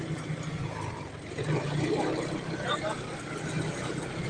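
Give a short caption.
Motor scooter engine running steadily at low speed, with a crowd of people talking around it.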